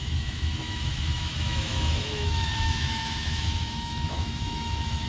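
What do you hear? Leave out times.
Small electric RC glider's motor and propeller whining steadily in flight.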